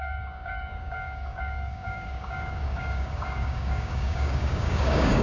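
Japanese level-crossing warning bell ringing a little over twice a second over the low rumble of an approaching freight train hauled by a JR Freight EF210 electric locomotive. About four and a half seconds in, the wagons pass close by, the noise grows louder and the bell is lost under it.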